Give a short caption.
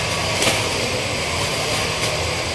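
Irregular sharp snaps and crackles in undergrowth, the sound of dry leaves and plant stems being pulled and cut by hand during weeding, over a steady background hiss.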